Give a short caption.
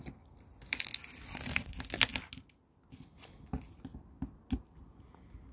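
Packing tape and cardboard on a toilet's shipping carton being torn and scraped open in several rough bursts with pauses between.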